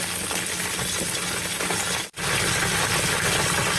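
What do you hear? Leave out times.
Pork wontons sizzling as they fry in hot oil in a pan.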